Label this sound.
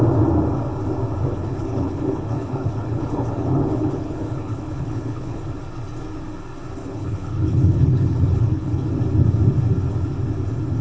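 thunder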